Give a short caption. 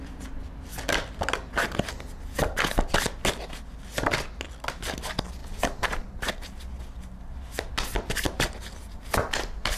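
A deck of tarot cards shuffled by hand over and over, quick runs of card flicks and taps that come and go, over a faint steady low hum.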